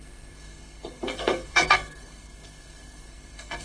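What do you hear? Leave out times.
Light metallic clinks and taps with a brief ring, machinist's calipers and a bit of metal knocking against the motorcycle's wheel and fork leg while the gap is measured.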